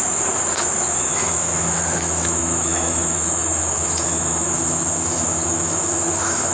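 Steady high-pitched drone of an insect chorus, crickets or similar, with a single sharp click about half a second in.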